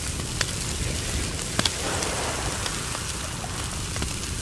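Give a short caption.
Charcoal fire in a clay-pot mini grill with food sizzling over it.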